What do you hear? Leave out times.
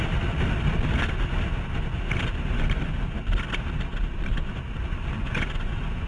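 Wind rushing and buffeting on the microphone of a handlebar camera on a road bike descending fast.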